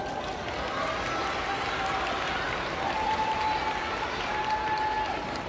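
An audience, mostly schoolchildren, clapping steadily in welcome as a performer is announced and walks on, with voices calling out over the applause.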